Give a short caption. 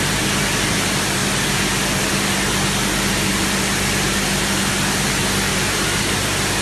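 Bottle inverting sterilizer line running: a steady, even machine noise with a constant low hum, from the drive motors and chain conveyor turning juice bottles upside down.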